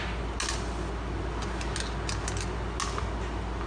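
Hands handling a small baitfish and a metal double hook, making light handling noises. There is a brief rustle at the start, a sharp double click just under half a second in, a few lighter ticks, and another sharp click about two and a half seconds in.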